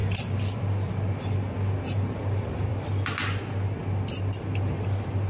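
Light metallic clicks and clinks of small steel bolts and parts handled on an aluminium chequer-plate workbench, with a sharp double clink about three seconds in. A low hum pulsing about four times a second runs underneath.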